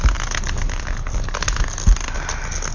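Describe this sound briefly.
Rustling and crackling handling noise from a phone recorder being carried, over a low rumble.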